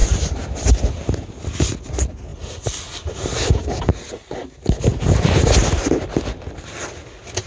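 Handling noise from a phone camera being moved and rubbed against clothing, with irregular rustling and several sharp knocks. Light plastic taps come from a wiring-harness connector being fumbled into line.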